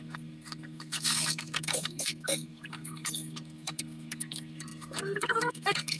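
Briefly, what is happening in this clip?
Small metal parts of a truck steering knuckle and brake assembly clinking and tapping as they are handled and fitted by hand, over a steady background hum.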